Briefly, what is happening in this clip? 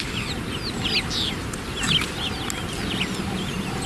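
Wild birds calling in the bush at dawn: many short, falling chirps and clucking calls overlap throughout.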